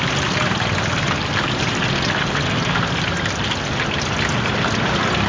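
Steady din of a busy roadside food stall: engines running in the street traffic, with scattered light clicks and clatter.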